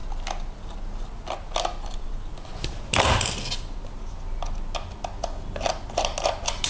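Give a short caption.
Scattered clicks and taps of hard plastic being handled: the parts of a 1/16 scale RC buggy and its pistol-grip transmitter.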